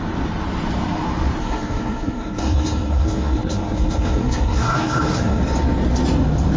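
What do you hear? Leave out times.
Tram running on its rails, heard from the cab.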